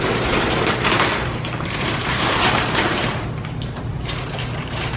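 A plastic poly mailer bag rustling and crinkling as it is handled and pulled open by hand.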